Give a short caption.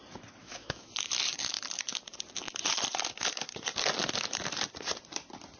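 Foil trading-card pack wrapper being torn open and crinkled by hand.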